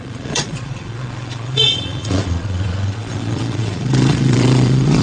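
A motor vehicle engine running and growing louder over the last two seconds as it comes nearer. A short high tone sounds a little under two seconds in.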